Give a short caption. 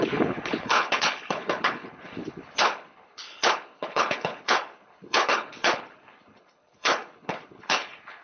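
Pistol shots on an outdoor firing line.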